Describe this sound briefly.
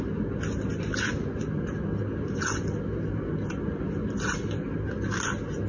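Kitchen knife scraping and picking the dry skin off an onion: short, scratchy clicks at irregular intervals over a steady low background hum.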